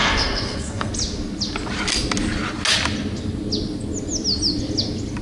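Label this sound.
crossbow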